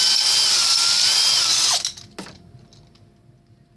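Cordless drill at a slow speed spinning a stone cylinder hone inside an engine cylinder bore, the stones grinding the wall with a wavering whine as it cross-hatches the bore for new piston rings. The drill stops about two seconds in, followed by a single knock.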